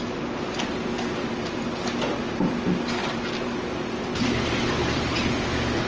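Wet squelching and small crackles as a yellowtail's gills and guts are torn out by hand on a plastic cutting board, with one sharp knock a little over halfway in. A steady hum of kitchen equipment runs underneath, growing a little louder in the last third.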